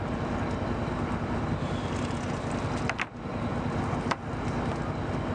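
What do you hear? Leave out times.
A fishing boat's engine running steadily with a low, even hum.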